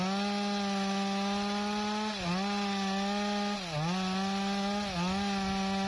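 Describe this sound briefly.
Stihl two-stroke chainsaw running at full throttle while cutting through a felled teak log.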